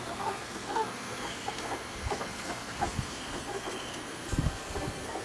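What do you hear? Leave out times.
Newborn puppies squeaking and whimpering while they nurse, many short, high, irregular squeaks overlapping.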